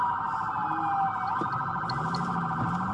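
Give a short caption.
Police sirens sounding together: one wailing slowly up and down, over another siren tone pulsing rapidly and steadily.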